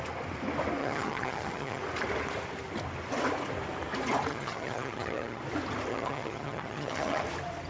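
Small waves lapping against a rocky lakeshore, a steady rush of water with a few brief splashes now and then.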